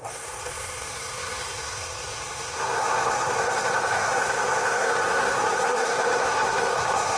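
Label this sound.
belt grinder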